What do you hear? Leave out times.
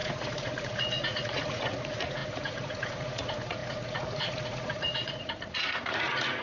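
Scattered metallic clicks and clinks as a shackle is fitted to a Fortress aluminium anchor with a wrench, over a steady hum.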